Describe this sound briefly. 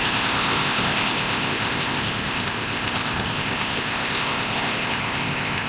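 Steady rushing noise of wind and shallow sea water, with a low engine hum running underneath.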